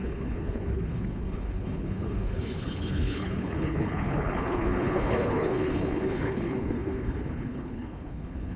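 City street traffic. A vehicle passes close by, its sound swelling and then dropping in pitch about five and a half seconds in.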